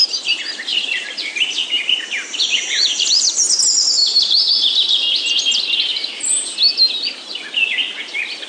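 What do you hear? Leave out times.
Songbirds singing in a forest at dawn.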